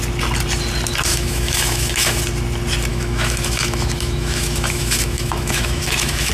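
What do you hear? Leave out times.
Paper dollar bills being handled and counted by hand.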